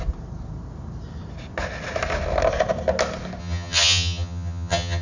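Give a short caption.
Unboxing handling noise: cardboard box flaps and packing moved about and a plastic desktop air cooler lifted out and turned over in the hands, with irregular rustling and scraping and a few sharp knocks.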